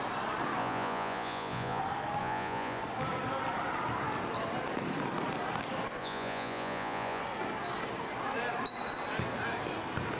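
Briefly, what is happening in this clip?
Basketball being dribbled and bouncing on a hardwood gym floor, with sneakers squeaking, over steady chatter and calls from players and spectators in a large echoing hall.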